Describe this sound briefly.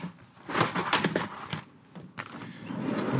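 Knocks and clatter of equipment being handled at a van's open side door, in a few short clusters.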